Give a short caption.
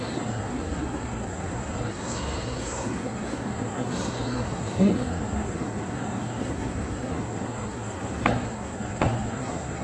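A steady high-pitched whine over a background hiss.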